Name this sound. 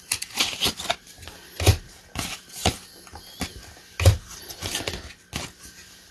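trading cards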